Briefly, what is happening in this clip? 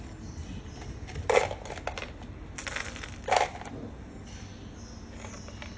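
Small steel ball bearings clattering in a plastic jar and clinking against each other and the concrete floor as they are sorted by hand.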